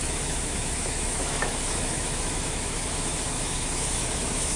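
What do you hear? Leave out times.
Steady hiss of water spraying at a truck wash, with long-handled brushes scrubbing soap foam over a truck's windshield.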